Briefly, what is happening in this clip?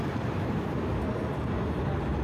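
City street traffic.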